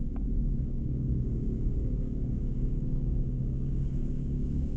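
Car engine running steadily with low road rumble, heard from inside the cabin while driving.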